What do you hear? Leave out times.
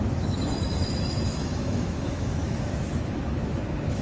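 Passenger train rolling slowly into a terminus station, its wheels squealing on curved track and points in several bouts over a steady low rumble.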